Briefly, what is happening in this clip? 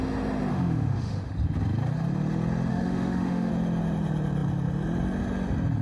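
Yamaha snowmobile engine running as the sled turns circles.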